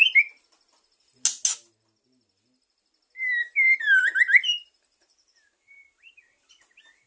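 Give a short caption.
Female white-rumped shama calling.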